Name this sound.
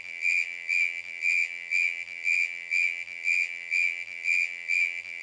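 insect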